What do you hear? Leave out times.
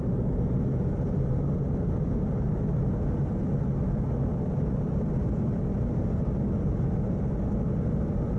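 A car driving at a steady speed, heard from inside the cabin: a constant low rumble of engine and tyres on asphalt.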